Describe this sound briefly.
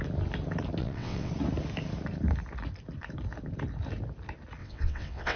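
A black cat and two kittens eating from raised ceramic bowls.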